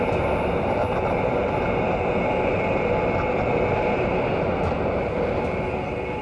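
Steady rushing desert wind, easing slightly near the end.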